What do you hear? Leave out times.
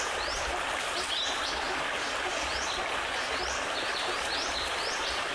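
Steady rush of a forest stream.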